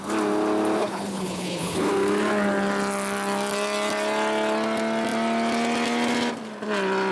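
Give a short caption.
Rally car engines revving hard on a gravel stage, climbing in pitch and dropping at gear changes as successive cars accelerate past and away.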